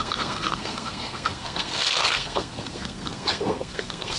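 Wet microfibre wash mitt wiping and squelching over soapy car paint, with a louder wet swish about two seconds in.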